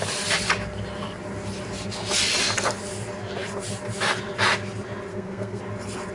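A sheet of paper rustling as it is handled and laid down, then a few short scratches of a ballpoint pen writing on the paper, over a faint steady hum.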